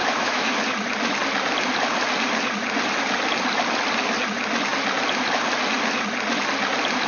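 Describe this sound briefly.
A small rocky stream running steadily over a little cascade of stones, a continuous even rush of water.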